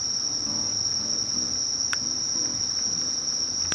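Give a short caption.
Singing insects, crickets or katydids, giving one unbroken, steady high-pitched trill, with a faint low rumble of background noise beneath.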